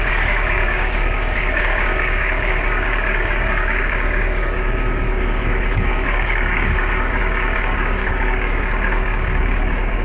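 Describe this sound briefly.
Tour coach engine and road noise, a low uneven rumble as heard from inside the moving coach.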